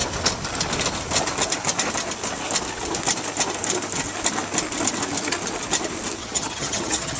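Sea water washing and lapping below a pier: a steady rushing hiss with many small crackling clicks.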